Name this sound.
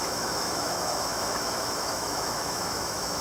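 bird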